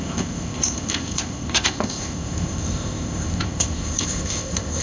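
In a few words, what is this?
trailer coupler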